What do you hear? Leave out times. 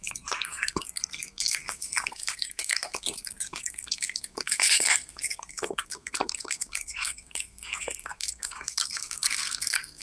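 A cat chewing and biting raw meat close to the microphone: a busy, continuous run of quick clicks and smacks from its mouth and jaws.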